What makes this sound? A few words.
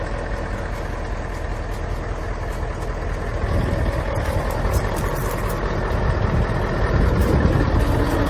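bus engine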